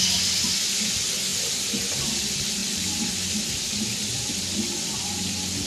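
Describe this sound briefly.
Butter and meat skewers sizzling hard in a frying pan as a splash of white wine hits the hot fat.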